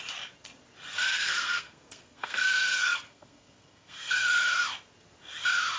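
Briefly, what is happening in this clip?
Electric motor spun at high speed as a generator in short spurts.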